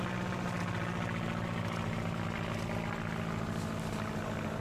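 Continental O-200 flat-four air-cooled engine and propeller of a Pietenpol Air Camper droning steadily as the light aircraft flies overhead, slowly growing fainter.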